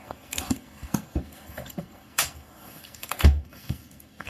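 Cardboard box being opened by hand: irregular taps, scrapes and rustles of the cardboard flaps, with one heavier thump about three and a half seconds in.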